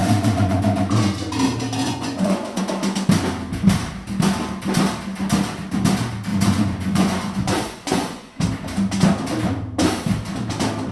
Bumerang band (Zagreb), HR, gig.
You can hear marimbas and various percussion instrument in a medieval solid rock amphitheater with a wooden roof.